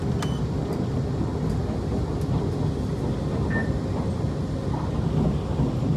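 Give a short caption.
Kawasaki C151 MRT train heard from inside the car.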